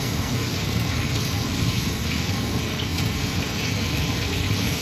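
Steady drone of a kitchen range-hood exhaust fan running over the stove, with a low hum under an even whoosh, and faint frying from pork belly cooking without oil in a stainless-steel pot.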